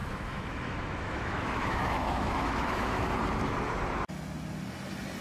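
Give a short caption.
Road traffic noise from moving cars: steady tyre and engine noise with a low hum.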